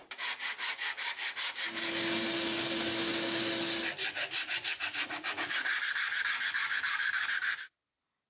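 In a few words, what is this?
card scraper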